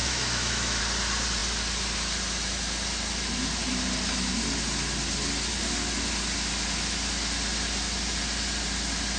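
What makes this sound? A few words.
car engine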